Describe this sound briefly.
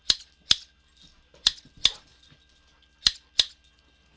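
Six sharp cracks in three close pairs.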